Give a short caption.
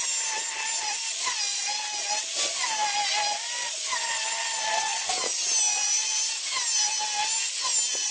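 Angle grinder with a thin cut-off disc cutting slots into a 52100 bearing-steel knife blank. It makes a steady high grinding hiss, and the motor whine wavers as the disc bites. The sound comes in several cut-together takes.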